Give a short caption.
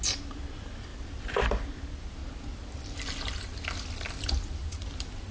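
Scattered wet drips and small clicks of water and slip as wet hands work around clay on a spinning potter's wheel.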